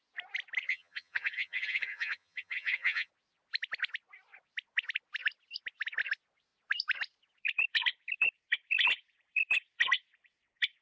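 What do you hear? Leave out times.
Common quail calling: runs of short, sharp chirping notes in quick clusters, with brief gaps between the runs.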